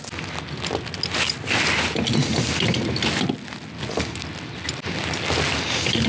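Steel tie-down chain rattling and clinking as it is dragged across a wooden trailer deck and hooked up to a lever chain binder, in irregular jangles and clanks with the busiest stretch near the middle.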